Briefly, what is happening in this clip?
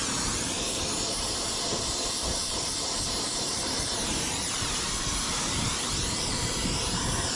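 A handheld gas torch clicks a few times.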